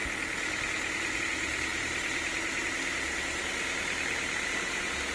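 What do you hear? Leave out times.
Band sawmill running steadily, its blade sawing through a large mahogany block: a constant mechanical drone with a steady high whine.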